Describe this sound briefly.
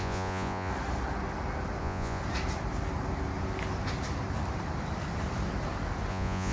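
Steady outdoor background noise with a low rumble and a faint steady hum, with scattered faint small ticks through it.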